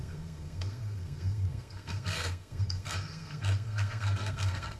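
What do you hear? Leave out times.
Wooden 3D-printer X-carriage pushed back and forth by hand along a salvaged typewriter's sheet-metal rail: a faint low rumble in several separate strokes, with scattered light clicks.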